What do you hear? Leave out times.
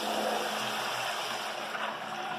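Commercial tankless toilets with flushometer valves flushing, the water rushing loudly through the bowl.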